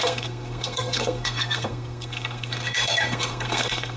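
Metal spatula and serving fork clicking and scraping on a sheet pan while lifting baked fillets off the parchment, in short irregular clatters. The loudest clatter comes about three seconds in.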